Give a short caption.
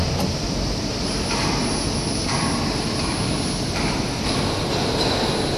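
CNC fiber laser tube cutting machine running: steady mechanical machine noise.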